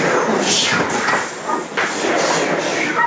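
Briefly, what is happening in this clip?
Continuous scuffling and rustling of a play fight between people on chairs, with a few short knocks as bodies and chairs bump together.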